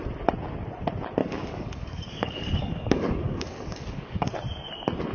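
Fireworks bursting: many sharp, irregular bangs and crackles over a low rumble.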